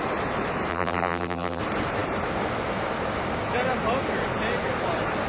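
Steady rush of flowing stream water, with faint voices about two-thirds of the way through.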